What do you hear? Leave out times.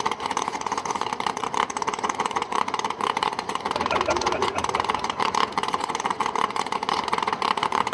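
Engine of a nitrous-boosted 2016 Camaro Radial vs. the World drag car idling at the starting line: a steady, rapid crackling run of exhaust pulses, with faint voices mixed in.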